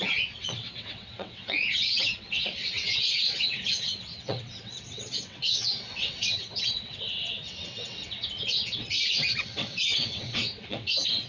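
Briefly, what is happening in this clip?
Whistling ducks with their ducklings calling: repeated clusters of high-pitched whistles and peeps, with short quieter pauses in between.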